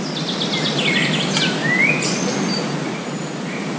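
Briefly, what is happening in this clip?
Woodland ambience: a steady low background hiss.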